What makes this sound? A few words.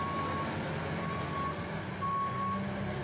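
backhoe loader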